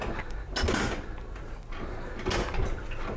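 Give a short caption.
Small motorcycle engine turned over again and again on its kickstarter with carbon cleaner in the cylinder, pumping the cleaner through the combustion chamber.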